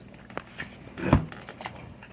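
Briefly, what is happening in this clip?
A person slurping and chewing a mouthful of instant ramen noodles, with a few short slurps.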